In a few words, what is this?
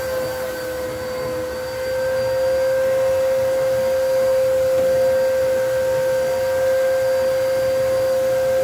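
vacuum cleaner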